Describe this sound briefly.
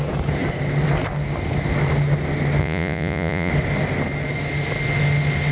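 Outboard motor running steadily with the boat under way, a constant low hum over a rush of wind and water.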